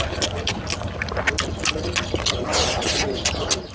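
Close-miked wet chewing and lip smacking of oily mutton fat: a run of irregular sharp clicks, several a second.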